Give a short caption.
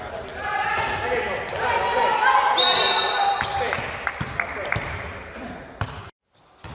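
A basketball bouncing repeatedly on a gym floor, with players' shouts and voices echoing in a large hall.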